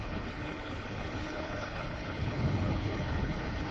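Freight train rolling past with a steady rumble of wheels on rail, growing a little louder about two-thirds of the way through.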